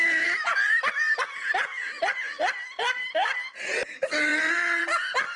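High-pitched human laughter in a quick run of short rising bursts, several a second, with longer held cries near the start and about four and a half seconds in.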